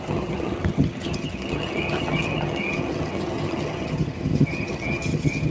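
A bird calling: two runs of three short chirping notes, about three seconds apart, over faint outdoor background with a few soft thumps.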